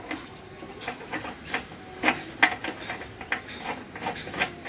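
Irregular light clicks and ticks, a few a second, of a small plastic fuel-filter cup being turned by hand onto a motorcycle's metal fuel tap, tightened by hand only.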